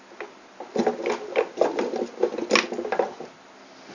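T56 transmission countershaft gear cluster being worked out from beside the mainshaft gear stack, its steel gear teeth clicking and rattling against the mainshaft gears with short metallic rings. The rattle starts about a second in and dies away about a second before the end.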